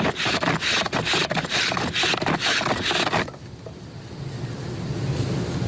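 Wooden fire drill spindle spun hard against a wooden hearth board, its tip sharpened for more friction: a rapid dry grinding scrape for about three and a half seconds, made while working up an ember. It then stops, leaving a softer low noise.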